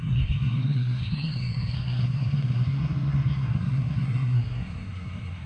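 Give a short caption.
A low outdoor rumble with short bird chirps.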